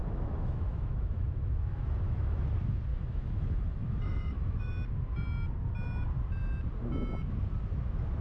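Wind rushing over the microphone in paraglider flight. About three and a half seconds in, a paragliding variometer beeps six short tones roughly half a second apart, their pitch wavering slightly up and down, the sound it gives when the glider is climbing.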